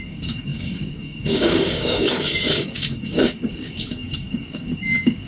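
Close-miked mukbang eating sounds: a loud airy slurp of instant noodles and meatball broth lasting about a second, starting about one and a half seconds in. About 3.3 s in comes a sharp click of plastic chopsticks against the bowl.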